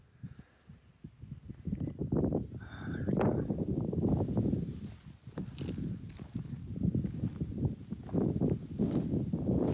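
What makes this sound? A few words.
footsteps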